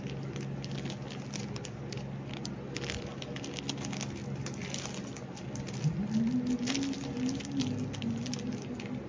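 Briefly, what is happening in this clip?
Thin plastic snack wrapper of a Choco Mucho bar crinkling and crackling in quick small bursts as it is torn open and peeled back by hand.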